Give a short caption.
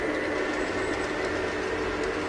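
G scale model freight train rolling past on garden-railway track. Its many cars' wheels make a steady rolling rumble on the rails, with a thin high whine above it.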